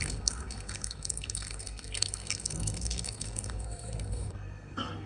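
Chicken soup broth poured into a bowl of cooked chicken pieces: a faint patter of liquid splashing and dripping, stopping about four and a half seconds in.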